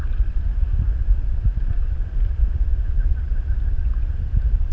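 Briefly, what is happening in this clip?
Wind buffeting the microphone and water rushing along the hull of a Dart 18 catamaran under sail, a dense uneven low rumble that never lets up.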